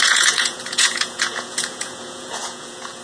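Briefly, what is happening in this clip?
Shredded nut crumbs sprinkled by hand onto stuffed mushrooms on a foil-lined baking sheet, making faint, irregular ticks and crackles as the bits land on the foil and filling.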